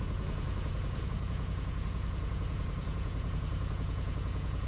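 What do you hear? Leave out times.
Tour boat's engine running steadily, a low, even throb with no change in speed.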